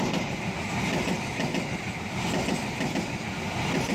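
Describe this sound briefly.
Argo Parahyangan passenger train, hauled by a diesel locomotive, crossing a steel railway bridge.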